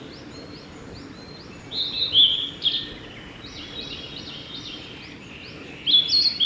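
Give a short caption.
Male blue-and-white flycatcher singing.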